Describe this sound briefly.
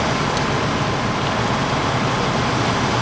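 Steady driving noise inside the cabin of a 1983 Jaguar XJ6: its six-cylinder engine running at an even cruise, mixed with road noise.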